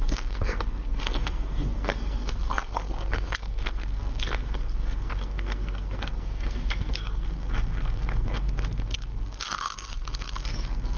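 Close-miked eating sounds from people eating roast duck and rice with their fingers: chewing, smacking and wet mouth clicks, with a louder crunchy bite about nine and a half seconds in.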